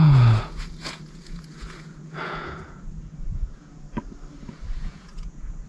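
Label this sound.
sigh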